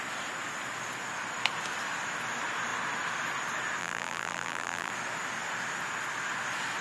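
Steady outdoor background noise with a faint high steady tone running through it, and a single sharp click about one and a half seconds in.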